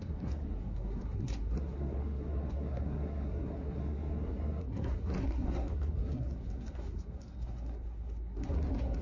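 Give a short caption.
Strong wind blasting the microphone.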